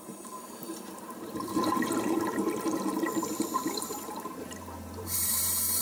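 Underwater bubbling, as of air bubbles rushing up through water, swelling about one and a half seconds in and easing off again. A low steady drone comes in near the end.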